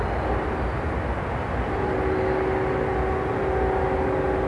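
Distant engine drone: a steady low rumble, with a faint steady hum joining it about two seconds in.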